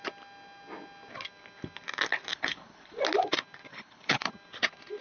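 Light clicks, taps and short scrapes of a smartphone and its parts being handled during a repair, the sharpest click about four seconds in.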